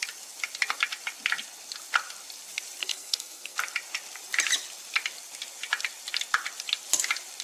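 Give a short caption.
Mung bean and shrimp batter cakes deep-frying in hot oil: a steady sizzle full of sharp crackles and pops.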